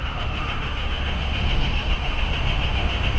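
Steady low rumble, like traffic, with a high-pitched chirr pulsing about eight times a second over it.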